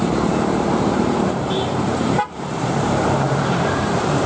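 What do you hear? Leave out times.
Steady jet engine noise from a Citilink Airbus A320-214's CFM56 turbofans as the airliner moves along the wet runway.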